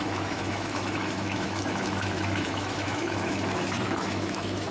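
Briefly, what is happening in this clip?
Thick prawn masala gravy simmering in a clay pot on low flame, bubbling with many small pops as a wooden spoon moves through it, over a steady low hum.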